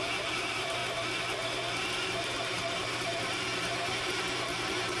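Milwaukee 0222 3/8-inch corded drill running steadily under heavy load, driving a 1-inch ship's auger bit through a wooden beam.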